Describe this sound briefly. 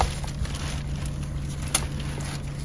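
A steady low engine hum with a few faint clicks.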